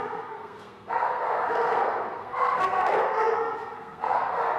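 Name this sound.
dog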